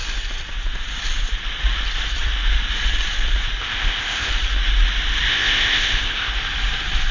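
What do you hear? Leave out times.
Wind buffeting a GoPro's microphone as a skier runs downhill, over a steady hiss of skis sliding and scraping on hard-packed snow.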